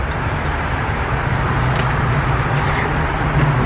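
Steady outdoor background noise with a low hum underneath and a couple of faint clicks in the middle.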